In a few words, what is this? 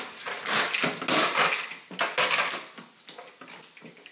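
knocks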